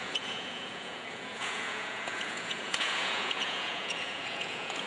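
Badminton rackets striking the shuttlecock during a singles rally: several sharp smacks about a second apart, the strongest about three seconds in, over the steady murmur of a crowd.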